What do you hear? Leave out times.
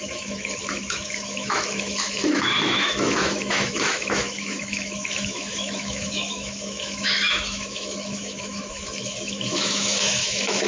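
Chicken curry cooking in an aluminium pot: scattered clicks and knocks of a wooden spatula.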